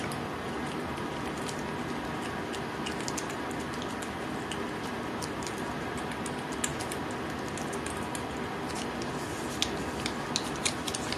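A cat licking a lickable paste treat from a squeezed tube: soft, irregular tongue-and-mouth clicks, coming more often near the end.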